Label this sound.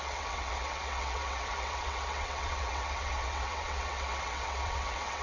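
hair dryer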